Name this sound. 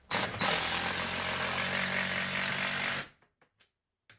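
drill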